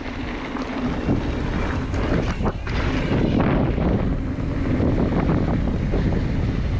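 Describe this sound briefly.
Wind buffeting the camera microphone of a mountain bike being ridden down a trail, a steady low rumble with short rattling knocks from the bike going over rough ground.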